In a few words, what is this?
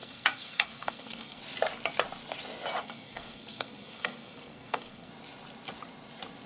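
chopping and frying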